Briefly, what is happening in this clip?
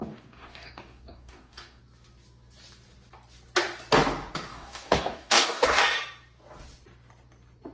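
Small desk items being picked up, moved and set down.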